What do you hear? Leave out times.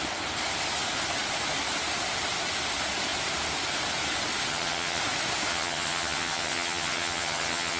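Natural spring water cascading down a rock face in a loud, steady rush.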